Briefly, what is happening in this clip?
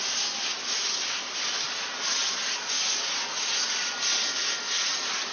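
NA-class 2-6-2T narrow-gauge steam locomotive 7A working a train.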